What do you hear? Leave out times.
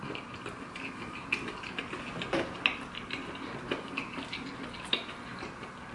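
Close-miked chewing of a slider cheeseburger: irregular, faint wet mouth clicks and smacks, with a few sharper ones.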